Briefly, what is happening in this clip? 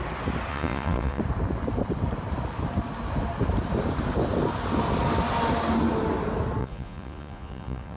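Highway traffic passing close by: trucks and smaller vehicles going past with engine and tyre noise that swells and fades, a cement mixer truck among them.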